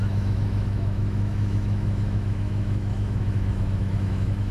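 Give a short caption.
Sports car engines idling with a steady low hum.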